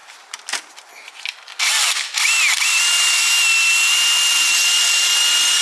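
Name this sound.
cordless drill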